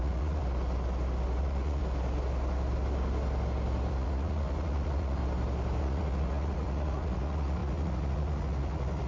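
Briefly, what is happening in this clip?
Straight truck's engine running steadily at raised revs, about 1,200 to 1,300 RPM, heard from inside the cab with the accelerator held down to build up air brake pressure faster.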